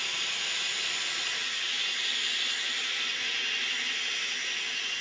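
N scale model train running along the track, a steady whirring hiss from its wheels and motor.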